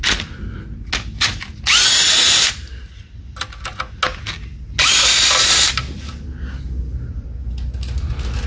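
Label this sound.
power drill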